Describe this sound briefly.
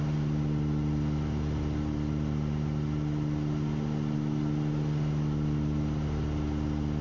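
Tecnam twin-engine light aircraft's engines and propellers droning steadily in cruise on approach.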